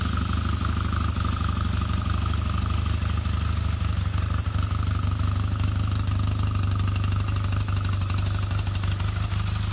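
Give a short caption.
1986 Honda Rebel's air-cooled parallel-twin engine on a cold start.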